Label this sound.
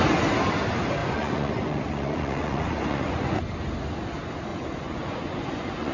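roller coaster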